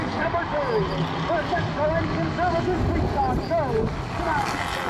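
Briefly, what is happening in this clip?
Street stock race cars' engines running around a paved oval, their pitch rising and falling as the pack laps.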